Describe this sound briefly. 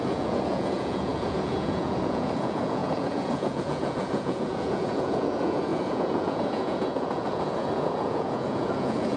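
Cars of a mixed manifest freight train, covered hoppers, a coil car and tank cars, rolling past at speed: a steady, loud rush of steel wheels on the rails that holds without a break.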